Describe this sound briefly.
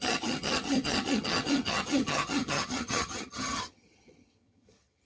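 Folding hand saw cutting a relief cut across the neck of a green maple spoon blank, in quick back-and-forth strokes.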